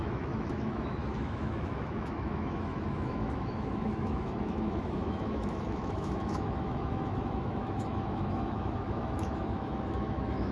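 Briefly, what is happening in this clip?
Steady background noise of distant city street traffic, even throughout.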